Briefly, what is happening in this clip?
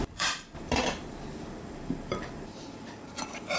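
Metal tongs and a spoon clinking and scraping against a stainless steel pan of braised ribs in sauce: a few separate sharp clinks.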